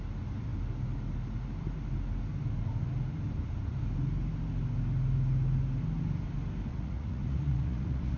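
Low, steady engine rumble of a motorcycle moving slowly nearby. It swells to its loudest about two-thirds of the way through, then eases.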